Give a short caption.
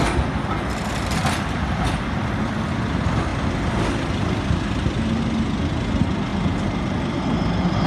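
Steady street traffic noise from a heavy vehicle running, with a few short knocks.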